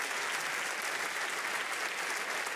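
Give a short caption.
Theatre audience applauding, a dense steady clapping.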